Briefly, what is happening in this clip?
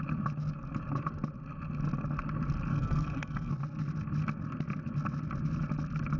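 Mountain bike riding down a dirt trail, heard through its onboard action camera: a steady, muffled rumble of tyres, wind and frame vibration.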